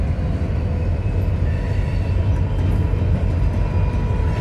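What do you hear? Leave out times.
Norfolk Southern freight train moving past.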